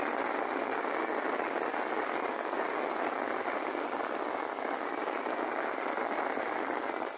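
Rain falling steadily, a dense crackling patter that eases a little near the end.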